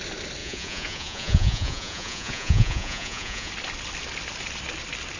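Small waterfall rushing and splashing steadily, with two brief low thumps a little over a second apart near the middle.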